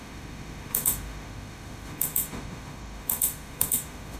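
Sharp clicks from a computer's keys or mouse buttons. They come in four quick pairs, roughly a second apart, with only faint room tone between them.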